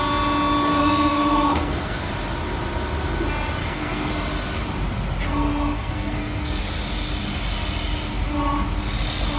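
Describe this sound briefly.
A WF67K-300T/6000 CNC hydraulic press brake running under a steady low hum. Whining tones start and stop several times as the machine cycles, with repeated bursts of high hiss between them.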